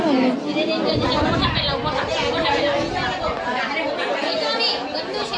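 Several women chattering at once, their voices overlapping in a busy room.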